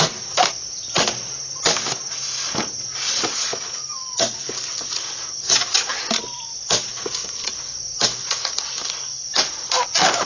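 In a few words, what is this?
hand tool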